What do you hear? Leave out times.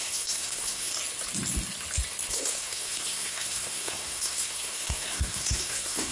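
Onions, tomato and green chillies frying in ghee and oil in a pressure cooker: a soft steady sizzle with many scattered crackles and pops.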